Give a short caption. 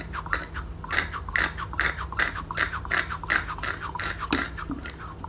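Hand-squeezed vacuum pump with a gauge, pistol-grip brake bleeder type, pumped over and over, a short click or rasp with each stroke, as it sucks old brake fluid out of a motorcycle brake master cylinder reservoir.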